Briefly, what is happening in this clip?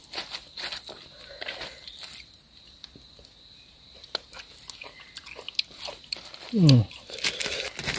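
Hand squeezing and mixing a pile of shredded food on a banana leaf.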